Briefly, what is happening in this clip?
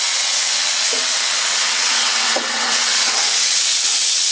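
Steam hissing loudly and steadily from the standing German class 01.10 express steam locomotive 01 1075, with two brief dips in loudness.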